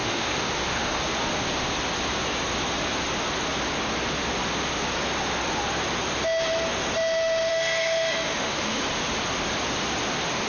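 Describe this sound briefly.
Heavy rain pouring down on the station platform and its canopy roof, a loud, unbroken hiss.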